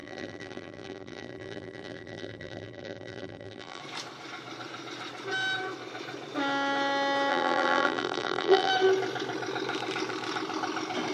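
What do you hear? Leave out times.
Sound-fitted model Class 37 diesel's Ruston engine sound, played through the model's EM1 speaker.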